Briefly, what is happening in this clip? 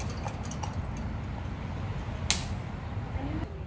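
Outdoor background noise.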